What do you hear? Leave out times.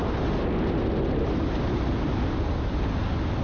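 Steady wind rushing over a helmet-mounted camera's microphone as a parachutist glides under an open canopy close to the ground.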